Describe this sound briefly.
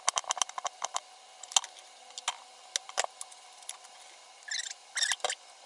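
Kitchen knife chopping and dicing onion on a plastic cutting board: quick runs of sharp taps as the blade hits the board, with short pauses between runs.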